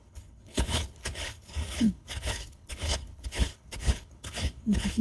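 Metal-bladed digging spade on a long wooden handle chopping and scraping into dry, sandy soil in quick repeated strokes, about two or three a second.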